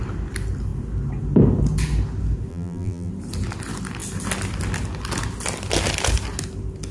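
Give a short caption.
Paper sandwich wrapper crinkling and tearing as it is handled, in two spells, with chewing between them.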